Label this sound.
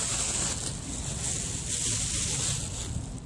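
tent fabric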